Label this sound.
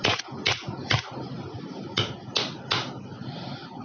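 hands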